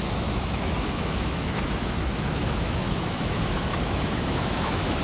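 Large waterfall heard close up: a loud, steady rush of falling water.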